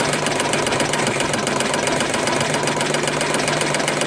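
Schiffli embroidery machine running with a steady, fast, even clatter.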